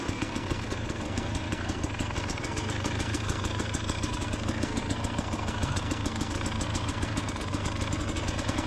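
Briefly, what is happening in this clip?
KTM enduro dirt bike engine working at varying revs over rough forest singletrack.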